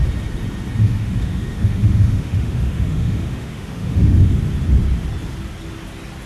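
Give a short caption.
Thunder rumbling over steady rain in several low rolls.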